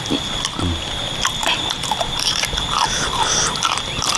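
Close-miked mouth sounds of a person eating meatball soup with chicken feet: chewing, biting and crunching, with irregular sharp clicks and smacks.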